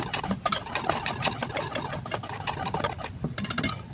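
Wire whisk stirring a dry flour and cornstarch breading in a stainless steel bowl: quick, irregular ticks and scrapes of the wires against the metal, with a denser flurry near the end.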